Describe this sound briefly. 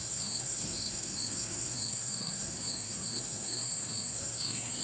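Outdoor insect chorus: a steady high-pitched drone.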